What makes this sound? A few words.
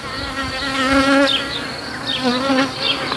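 honey bees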